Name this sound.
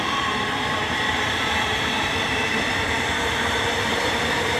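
electric train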